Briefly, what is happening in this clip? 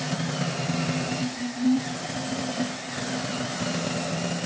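Electric handheld circular saw ripping along a thick wooden slab.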